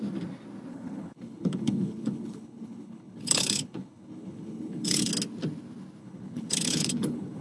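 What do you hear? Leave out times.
Socket ratchet tightening the steering-column nut on a Mazda MX-5 NB's steering-wheel boss: a few scattered clicks.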